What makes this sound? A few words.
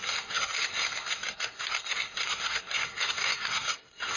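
keyboard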